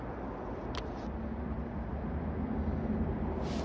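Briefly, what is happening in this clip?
Steady rumble of traffic on the overhead expressway.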